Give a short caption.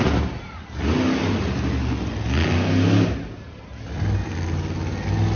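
Monster truck engine revving hard again and again. Each burst climbs and falls in pitch.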